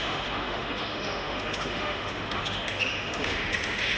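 Big-hall background murmur of voices, with a few faint taps from fencers' footwork on the piste about three seconds in.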